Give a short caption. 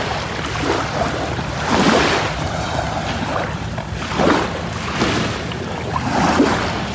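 Small Gulf of Mexico waves washing gently on the beach.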